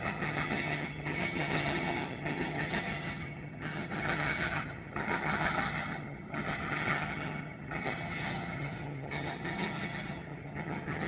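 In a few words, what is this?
freight train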